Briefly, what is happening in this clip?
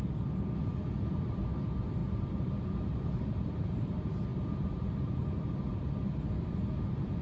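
Steady cabin noise inside an Embraer E175 regional jet on approach: a loud, even low rumble of airflow and its two GE CF34-8E turbofan engines, heard through the cabin near the wing, with a faint steady high tone over it.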